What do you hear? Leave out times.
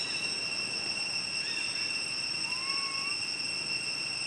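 Steady, unbroken high-pitched drone of an insect chorus, held at several pitches.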